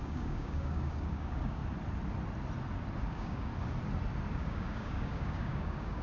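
Steady city street noise, mostly a continuous low rumble of passing road traffic.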